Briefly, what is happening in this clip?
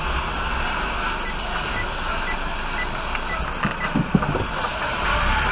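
Cabin sound of a Maruti Baleno RS moving slowly: a steady low engine and road rumble.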